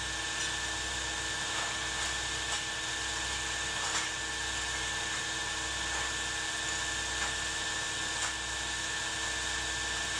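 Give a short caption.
A workshop machine running with a steady whine.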